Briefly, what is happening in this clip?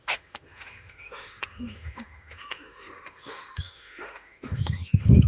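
Outdoor ambience with faint bird chirps and scattered light clicks.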